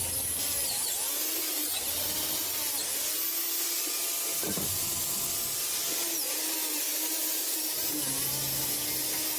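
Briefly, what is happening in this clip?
Angle grinder with an abrasive head running continuously against a rusty metal trolley frame, grinding off rust and old muck. Its steady high whine dips in pitch again and again as the tool is pressed into the metal.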